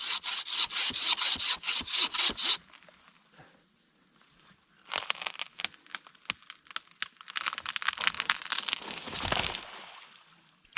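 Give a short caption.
Bucksaw cutting dead softwood in two long bouts of fast, even back-and-forth strokes. Scattered sharp knocks and cracks of wood come between and after the bouts.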